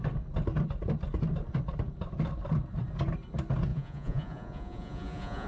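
Alpine coaster cart running on its steel rail: a fast, uneven clatter of wheel clicks, giving way after about four seconds to a steadier whirring rush.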